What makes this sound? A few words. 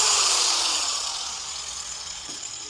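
angle grinder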